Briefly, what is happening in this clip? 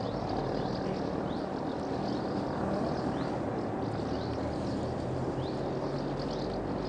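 Steady low drone of a distant engine over a faint outdoor hiss.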